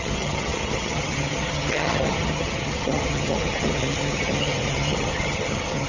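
Steady outdoor background rumble with one sharp knock about one and a half seconds in, followed by a couple of fainter taps.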